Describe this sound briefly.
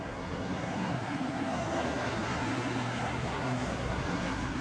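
Scania R580 V8 diesel truck engine running on the road amid traffic noise.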